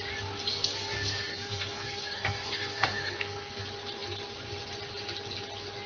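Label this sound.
water tap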